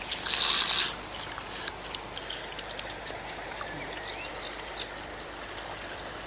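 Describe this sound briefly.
Steady rush of river water around a wading angler playing a fish.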